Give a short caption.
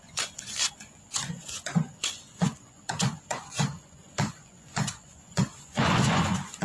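A long-handled tool jabbed again and again into garden soil.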